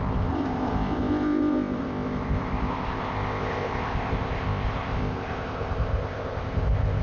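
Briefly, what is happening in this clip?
Wind rushing over the microphone of a moving bicycle, mixed with the steady noise of car traffic on the road alongside.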